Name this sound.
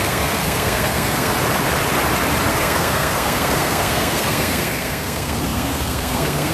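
fountain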